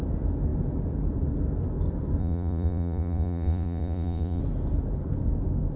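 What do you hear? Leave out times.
Steady low rumble of tyre and engine noise from a moving car, heard from inside the car.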